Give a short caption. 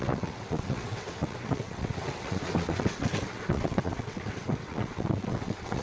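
Passenger express coaches running at speed: steady wheel-on-rail rumble with a continuous clickety-clack of wheels over rail joints, heard through an open coach window or door.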